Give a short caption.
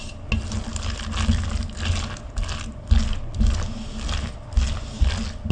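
Spatula stirring and mashing a moist salmon patty mixture in a mixing bowl, working flour in as the mix turns pasty.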